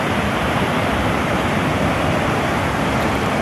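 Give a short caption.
Steady rush of water spilling over a low weir.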